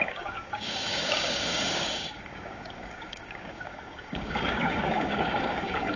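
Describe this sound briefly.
Scuba breathing through a regulator underwater.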